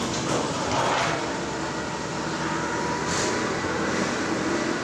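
Diesel forklift engines running steadily as two forklifts carry a heavy steel-framed machine load together. A brief, louder noisy burst about a second in and a shorter hiss a few seconds later break the steady engine noise.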